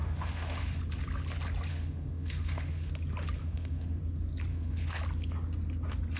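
Water splashing and trickling in irregular short strokes over a steady low hum.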